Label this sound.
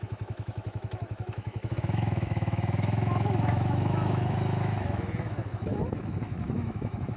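vehicle engine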